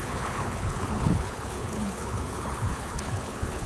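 Honeybees from an open hive buzzing in a steady hum, with a couple of soft knocks as a frame is handled.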